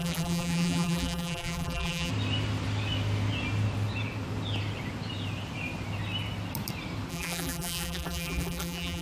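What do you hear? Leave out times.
Outdoor garden ambience with birds chirping continuously, many short quick calls.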